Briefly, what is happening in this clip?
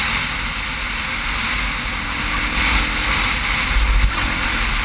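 KTM 450 single-cylinder four-stroke dirt bike engine running under way.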